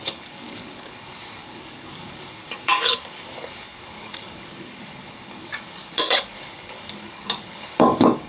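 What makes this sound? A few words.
spoon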